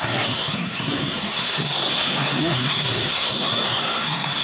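Small brushless electric motor and drivetrain of a WPL scale RC truck whining as it drives and turns, the pitch rising and falling with the throttle.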